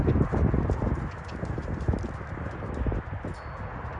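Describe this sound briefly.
Hoofbeats of a ridden horse moving briskly on soft sand: an uneven run of dull thuds.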